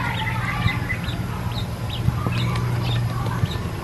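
Newly hatched ducklings peeping: a steady stream of short, high, upward-sweeping cheeps, about three a second, over a low steady hum.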